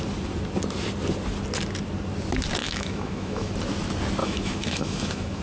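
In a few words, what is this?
cat toy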